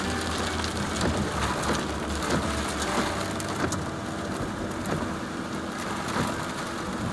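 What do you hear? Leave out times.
Heavy rain drumming on a car's roof and windshield, heard from inside the cabin as a dense, steady patter of drops.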